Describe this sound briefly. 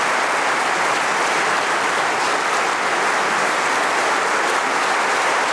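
A large audience applauding steadily, many hands clapping at once in a dense, even wash that holds at one level throughout.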